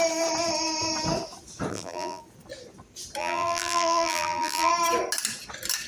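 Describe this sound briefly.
A metal spoon clinking and scraping against a bowl and a loaf pan as ketchup glaze is spooned onto meatloaf.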